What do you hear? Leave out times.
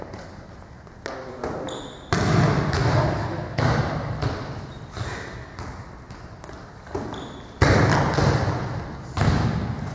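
A volleyball being hit and bouncing on a gym floor: about six sharp smacks, each echoing around the large gym hall.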